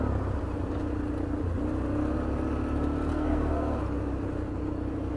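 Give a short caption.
Yamaha NMAX 155 scooter's single-cylinder engine running steadily under way, its pitch drifting gently up and down.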